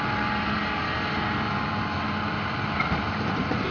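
Hitachi 310 hydraulic excavator's diesel engine running steadily under load as it swings a loaded rock bucket over a dump truck. A few sharp knocks come near the end.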